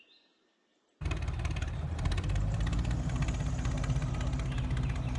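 Small electric motor of a miniature DIY toy tractor starting about half a second in and running with a steady, fast buzz and gear whir.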